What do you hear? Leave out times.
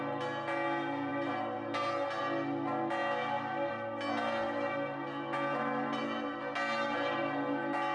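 Several church bells in a bell tower ringing together in a continuous peal.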